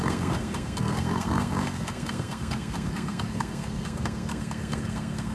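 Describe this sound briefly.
Horse's hooves clip-clopping in a fast trot on asphalt as it pulls a two-wheeled racing cart, over the steady running of a motorcycle engine alongside.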